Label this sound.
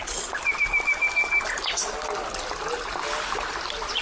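bird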